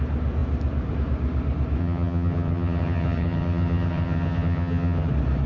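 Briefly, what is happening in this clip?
EMD GP38-2 diesel locomotive, its non-turbocharged 16-cylinder two-stroke engine running as it approaches pulling covered hoppers.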